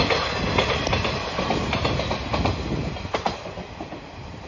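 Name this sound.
train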